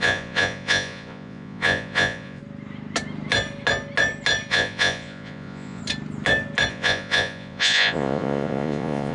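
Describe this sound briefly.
Hand hammer striking a glowing steel bar on a Hay Budden anvil, drawing it out square.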